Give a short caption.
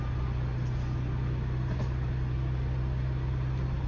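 Locomotive running along the track: a steady low engine drone.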